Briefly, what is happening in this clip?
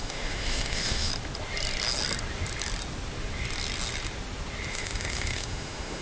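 Fishing reel being cranked in short bursts of gear whirring, the lure retrieved in pulses with brief pauses between turns.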